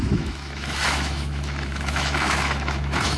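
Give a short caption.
An engine running steadily, powering the silage bagger's hydraulics as they lift the folded plastic silage bag, with a few short crinkling rustles and sharp knocks from the bag and rack as it rises.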